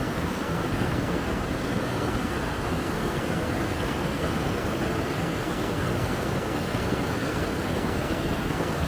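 Steady rushing of running water, like a small waterfall or stream, holding an even level throughout.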